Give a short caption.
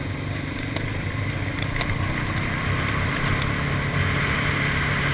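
Sport ATV engine running under way on a dirt trail, with wind rushing over the microphone.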